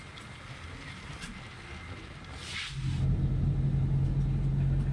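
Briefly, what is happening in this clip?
Car driving on a wet road, heard from inside the cabin. Moderate road noise.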